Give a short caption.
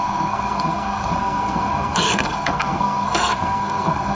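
Fujifilm Frontier-S DX100 inkjet photo printer running steadily as it prints 4x6 photos, a constant mechanical hum with a steady whine.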